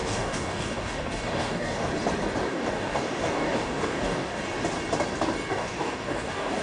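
Freight cars rolling past on the nearby track: a steady rumble and clatter of steel wheels on the rails.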